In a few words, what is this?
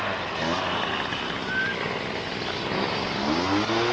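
engine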